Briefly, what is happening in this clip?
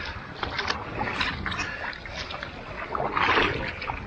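Two paddlers driving a tandem inflatable kayak hard: quick, irregular paddle-blade strokes and splashes in the water, over a steady low rumble.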